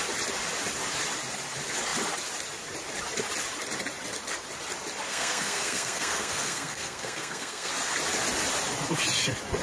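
Sea surf washing and foaming against a rocky shore, with wind buffeting the microphone; a brief louder rush about nine seconds in.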